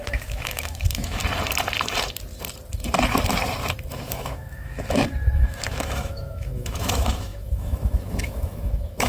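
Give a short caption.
A long-handled brush scraping and swishing over a roof covered in plastic sheeting, in irregular strokes, with the sheeting crinkling.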